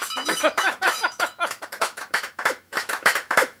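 A man laughing: a fast run of short, breathy bursts, several a second.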